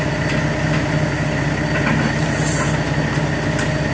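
Mobile crane's diesel engine running at a steady low hum while it holds a prefab cabin section on its hook. A brief, very high squeak comes a little under three seconds in.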